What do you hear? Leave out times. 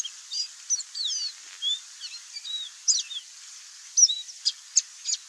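Male chestnut seedeater singing: a long run of short, high whistled notes and quick slurred chirps, closely spaced with brief gaps.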